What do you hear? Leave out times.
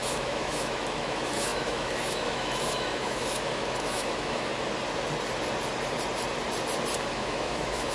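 Short, repeated rasping strokes of a nail file across fingernails, coming in quick runs, over the steady hum and whoosh of a nail dust collector's fan.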